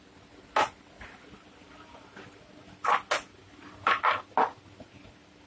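Hard hollow plastic tricycle parts knocking and clattering against each other and a tiled floor as they are handled: a loud knock at the start, another about a second later, then a cluster of five quicker knocks past the middle.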